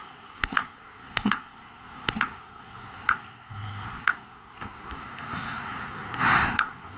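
A series of sharp clicks from taps and button presses on a Samsung Android phone as it is navigated. There are about one or two a second, the first four each doubled by a softer click just before. A short breathy sniff comes just before the last click near the end.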